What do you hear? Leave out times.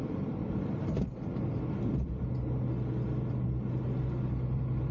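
Heavy goods lorry's diesel engine heard from inside the cab while driving, a steady low hum whose note steps up and down several times as it changes gear and speed. A few sharp knocks cut through.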